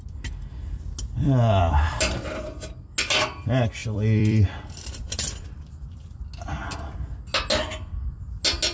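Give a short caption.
Metal hand tools clinking and clattering: brake pliers and a screwdriver working at a rubber exhaust hanger under a car and being set down and picked up on a concrete floor, a run of sharp clinks.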